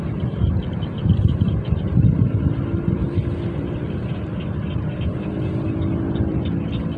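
Steady low rumble of wind on the microphone, with a faint engine hum coming in about a third of the way through and fading near the end.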